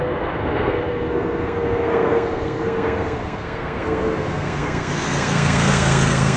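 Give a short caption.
Boeing 777F cargo jet on final approach, its GE90 turbofans giving a steady jet noise with a whine that slowly falls in pitch as it passes.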